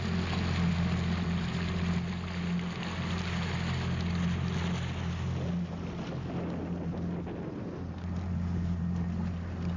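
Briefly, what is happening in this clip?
A small motorboat's engine running at a steady drone under way, with water rushing past and wind buffeting the microphone.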